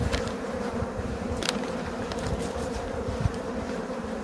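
A honeybee colony humming steadily in its open hive, with one short click about one and a half seconds in. The colony is a bit restless.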